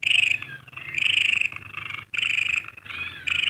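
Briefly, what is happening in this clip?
Siamese kitten purring loudly while being stroked.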